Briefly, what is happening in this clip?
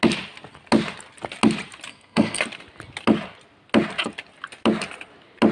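Machete blade chopping into the bark of a felled log.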